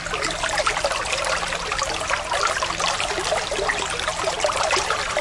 brook gurgling
Brook (small stream) flowing noisily, recorded on Zoom H2 in the south of sweden.